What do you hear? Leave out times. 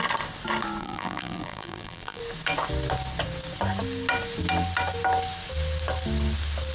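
Diced carrot, shallot and sausage sizzling in oil in a nonstick frying pan, stirred with a wooden spoon that clicks and scrapes against the pan many times.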